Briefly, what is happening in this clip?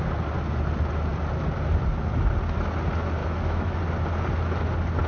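Heavy rain pouring onto a pickup truck's roof and windshield, heard from inside the cab as a steady hiss over the low rumble of the truck's running engine.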